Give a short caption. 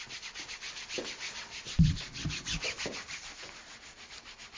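Hands rubbing back and forth over a shirt on a patient's back, close to the microphone.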